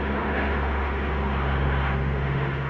Soundscapes > Other
Small plane flyover 1
A small plane, most likely a Cessna, flies over the Riverdale neighbourhood of Whitehorse, Yukon on an August evening at around 10 p.m. Both the international airport and the Schwatka Lake float plane base are located near the neighbourhood, so small planes are constantly criss-crossing the local airspace at relatively low altitudes. Recorded on a Zoom H2n in 150-degree stereo mode.
plane, aviation, aircraft, flyover, yukon, propeller, field-recording, airplane, cessna